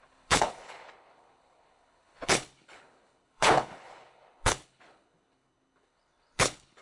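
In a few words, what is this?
suppressed rifle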